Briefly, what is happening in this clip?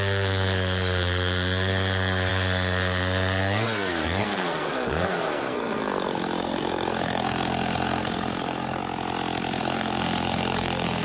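Vintage PM Canadien 187 two-stroke chainsaw idling with throttle blips.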